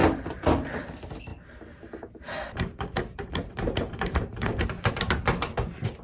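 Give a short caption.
Clicks, knocks and rattles of hand work on a top-load washer's water inlet valve: wiring connectors snapping onto the valve's terminals, a wrench on the metal fill-hose coupling, and the cabinet being handled. The sound comes as runs of quick ticks broken by a few louder knocks.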